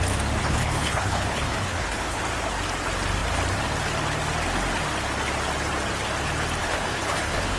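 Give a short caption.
Meltwater stream rushing steadily over a rutted forest track.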